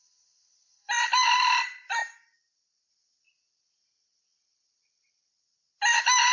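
Red junglefowl rooster crowing: a short crow about half a second in that ends in a clipped final note, and a second crow starting near the end.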